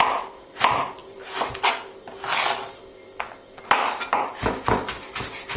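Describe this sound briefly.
Large chef's knife slicing a carrot into thin julienne sticks on a plastic cutting board.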